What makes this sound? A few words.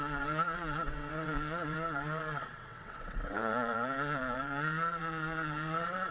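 dirt bike engine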